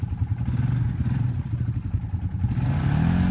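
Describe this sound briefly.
An ATV engine is running with the quad stuck in a mud hole and its wheels spinning, throwing mud.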